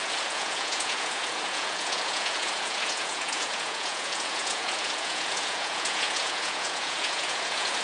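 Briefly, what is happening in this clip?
Steady rain falling, heard from under a porch roof as a continuous even hiss.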